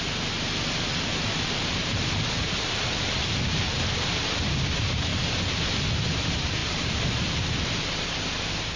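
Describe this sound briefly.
Wind buffeting an old camcorder's built-in microphone.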